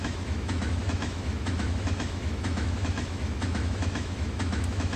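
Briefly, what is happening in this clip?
Steady low rumble of a moving passenger train, running without a break under the dialogue.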